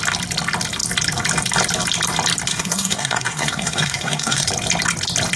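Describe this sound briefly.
Tap water running and splashing onto the floor of a stainless steel sink, a steady spattering hiss.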